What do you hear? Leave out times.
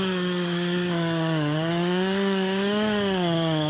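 Stihl MS201t two-stroke top-handle chainsaw cutting through a walnut log at full throttle, its pitch sagging and recovering as the chain loads in the cut.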